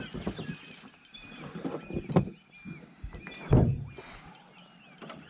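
A series of knocks and thumps on a small boat's deck and hull as someone moves about in it, the loudest a heavy thump about three and a half seconds in.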